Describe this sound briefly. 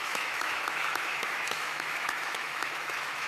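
A crowd applauding under a large tent.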